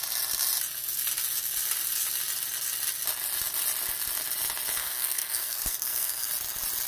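Electric arc welding on steel pipe: a steady crackling sizzle from the arc, with many sharp pops of spatter.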